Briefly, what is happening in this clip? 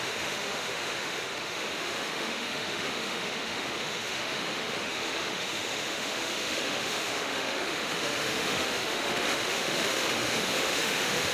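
Steady rush of wind buffeting a camera microphone on a fast road-bike descent.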